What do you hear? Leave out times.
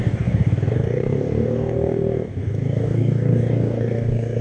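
Motorcycle engine idling with an even low pulse.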